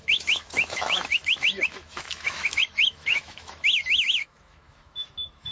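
Bird chirping: a quick, uneven run of short rising chirps that stops abruptly about four seconds in. Near the end a faint, high, evenly pulsed beeping starts.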